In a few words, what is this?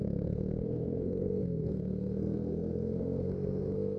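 motorcycle engine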